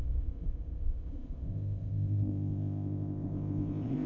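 2019 Camaro SS's 6.2-litre V8 with long-tube headers, heard from inside the cabin while driving into a tunnel: a low rumble at first, then about halfway through the throttle opens and the exhaust note climbs steadily in pitch and gets louder as the car accelerates.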